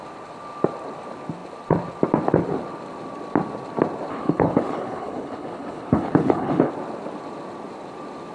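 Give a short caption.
Fireworks display: aerial shells bursting, a string of sharp bangs at irregular intervals, some coming in quick runs of two or three.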